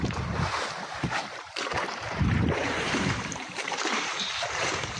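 Wind buffeting the microphone and sea water washing against a wooden outrigger boat, with one sharp knock a little under two seconds in as a large tuna is hauled aboard by rope.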